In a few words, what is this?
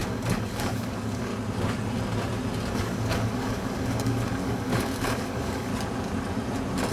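car interior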